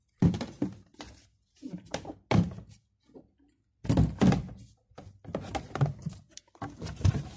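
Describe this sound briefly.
Irregular knocks, taps and rustles of gloved hands handling a plastic hair dryer and its cardboard box. The dryer is not running.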